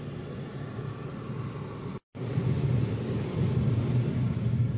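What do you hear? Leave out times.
Road and engine noise heard from inside a moving car.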